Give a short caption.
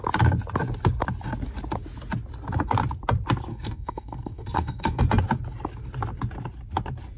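Irregular clicks, knocks and rattles of hard plastic as an HVAC air duct is handled and pushed into place under the dashboard.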